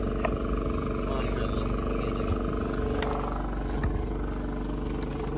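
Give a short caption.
Fishing boat's engine running steadily, a low even drone, with a few short sharp knocks on board.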